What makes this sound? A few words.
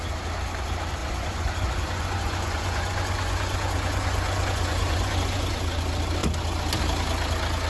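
truck engine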